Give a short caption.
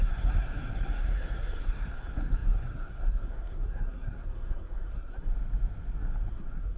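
A vehicle's engine running while under way, with wind buffeting the microphone.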